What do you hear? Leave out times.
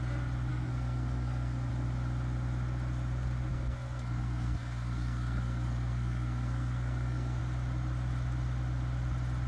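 2004 Case DX24E compact tractor's diesel engine running steadily as the tractor drives.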